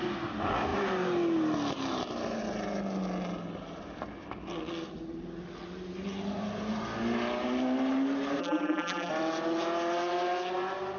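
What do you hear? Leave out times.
Ford GT40 Mk II's V8 racing past on track. The loud exhaust note climbs steadily under hard acceleration and drops away as the car passes, several times over.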